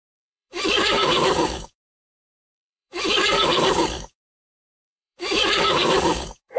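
Horse whinnying three times, each call about a second long, with dead silence between them. Near the end a different, quicker run of short sounds begins.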